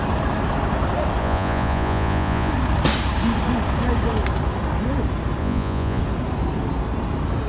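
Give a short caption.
Fire apparatus diesel engines idling with a steady low rumble, broken by two hisses.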